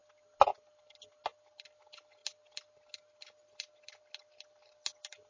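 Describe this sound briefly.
Kitchen knife peeling a chayote on a wooden cutting board.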